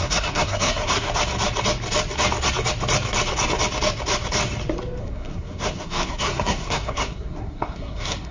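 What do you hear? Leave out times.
Carrot pieces being grated on a coarse flat steel grater.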